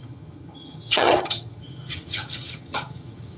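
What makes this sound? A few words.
camera shutter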